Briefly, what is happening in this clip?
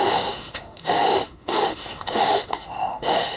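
Close-miked eating sounds.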